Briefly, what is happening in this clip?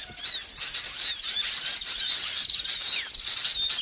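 Sooty-headed bulbuls (kutilang) calling in a noisy, agitated chorus of dense, overlapping high chirps without a break. It is a bird-trapping lure recording, meant to draw other birds in.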